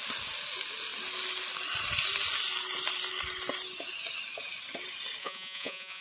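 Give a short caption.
Leftover turkey dinner sizzling in a cast iron Dutch oven over a wood fire.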